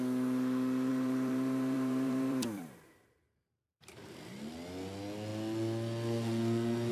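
Petrol lawnmower engine running steadily, then winding down in a falling pitch and stopping about two and a half seconds in. After a moment of silence a mower engine comes in again, its pitch rising as it revs up to a steady run.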